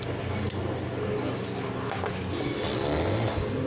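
A glass jar handled close to the microphone, with a few light clicks, over a steady low hum.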